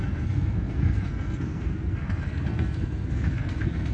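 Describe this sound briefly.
Freight cars of a passing train rolling along the track at a steady speed: a continuous low rumble of steel wheels on rail, with scattered faint clicks.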